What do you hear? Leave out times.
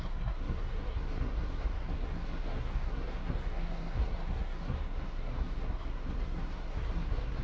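Heavy rain falling on a car's roof and windshield, heard from inside the stopped car as a steady noise with a strong low rumble.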